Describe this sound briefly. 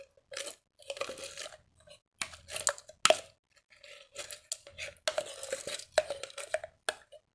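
A plastic spoon scooping and scraping sticky glitter slime out of a clear plastic bottle. It gives quiet, irregular crackles, clicks and squelches, with plastic rubbing on plastic.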